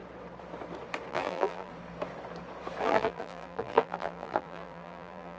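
Rustling crinkles and clicks of action-figure packaging, plastic and cardboard, being handled and opened, with the sharpest click about four seconds in. A faint steady hum runs underneath.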